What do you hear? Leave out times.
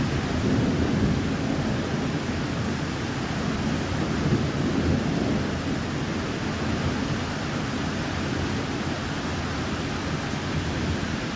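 Thunderstorm: heavy rain hissing steadily.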